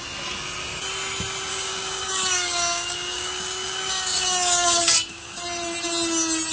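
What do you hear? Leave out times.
A small handheld power tool's motor whining as it works the model's metal, its pitch dipping and wavering under load.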